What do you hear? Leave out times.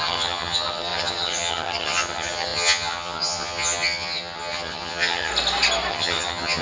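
A basketball dribbled and bouncing on a hardwood gym floor during live play, with crowd and player voices and shouts throughout. A steady low hum runs underneath.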